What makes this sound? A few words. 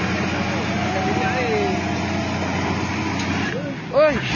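truck engine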